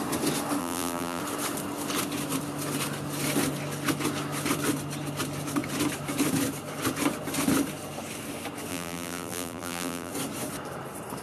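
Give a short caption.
Water-fed bristle brush scrubbing glass door panes in irregular strokes.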